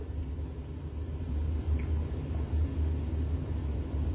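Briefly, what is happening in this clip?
A steady low hum of a kitchen appliance.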